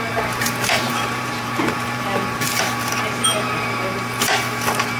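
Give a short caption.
Omega 8004 masticating juicer's electric motor running with a steady hum.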